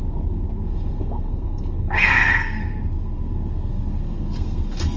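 A man's breathy sigh, about a second long, comes about two seconds in, just after a sip of a smoothie through a straw. A low steady hum from the car's cabin runs underneath.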